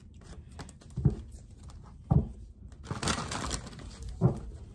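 Tarot cards being handled: three dull thumps, with a short papery rustle of shuffling between the second and third.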